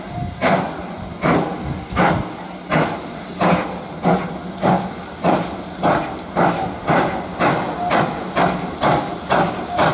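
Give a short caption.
GWR Modified Hall class 4-6-0 steam locomotive No. 6989 pulling away with its train.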